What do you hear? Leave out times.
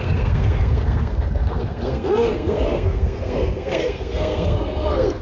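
Radio-controlled model boats running on a pond, their motors whining with a pitch that wavers up and down, over wind rumbling on the microphone.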